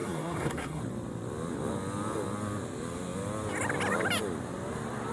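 Royal Enfield Himalayan's single-cylinder engine running in traffic, played back at four times speed, so the engine note is raised in pitch and rises and falls in quick glides. A brief high-pitched sound about four seconds in is the loudest moment.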